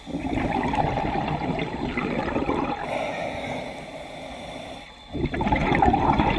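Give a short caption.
Scuba diver breathing through a regulator underwater.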